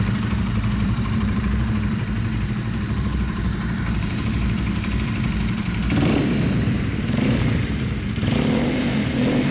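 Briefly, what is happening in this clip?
Honda CBR 125R's single-cylinder four-stroke engine, breathing through a Micron carbon silencer with the db-killer removed.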